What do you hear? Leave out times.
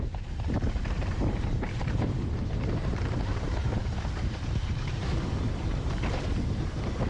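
Wind rushing over the microphone of a mountain bike's camera on a descent, over a steady rumble of tyres on the trail, with scattered knocks from the bike.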